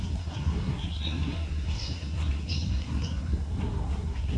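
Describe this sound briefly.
Horse cantering on a soft sand arena: dull, irregular hoofbeats.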